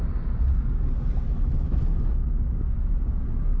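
Volkswagen Gol being driven, heard from inside the cabin: a steady low rumble of engine and road noise.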